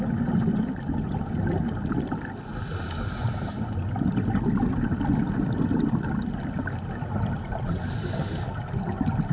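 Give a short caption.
Underwater sound on a scuba dive.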